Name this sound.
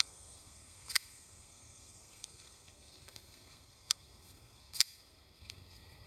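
folding knife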